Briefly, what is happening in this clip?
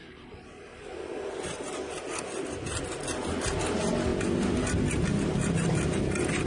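A metal hand trowel scraping moss off stony ground in quick, repeated scraping strokes.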